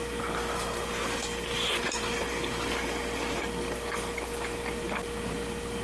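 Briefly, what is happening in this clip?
Kitchen room tone: a steady hum with scattered light clicks and knocks.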